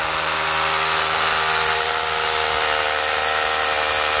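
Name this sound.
rotary hammer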